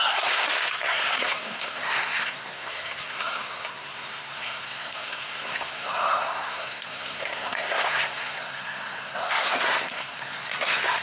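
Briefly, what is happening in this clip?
Shallow muddy ditch water splashing and sloshing as hands and a mesh net are pushed and dragged through it, in irregular bursts.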